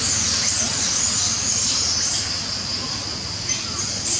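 Outdoor ambience: a steady high insect drone with chirping calls running through it, over a low steady hum.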